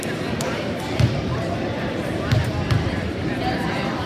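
Basketball bounced three times on a hardwood gym floor, each bounce a low thump with the hall's echo: a free-throw shooter's dribbles before the shot. Background crowd chatter runs underneath.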